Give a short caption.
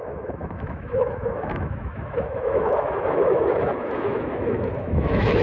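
Eurofighter Typhoon's twin Eurojet EJ200 engines in a flying display: a loud, crackling jet roar that swells and fades as the aircraft manoeuvres.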